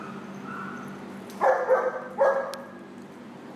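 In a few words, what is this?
dog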